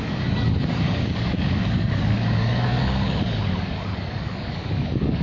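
Wind buffeting the microphone over the low rumble of passing traffic: a van and cars driving by, their engine hum swelling and fading about halfway through.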